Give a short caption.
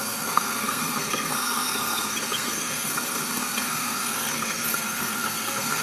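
Milling machine spindle running with a 60-degree chamfer mill cutting a chamfer into a drilled mounting hole.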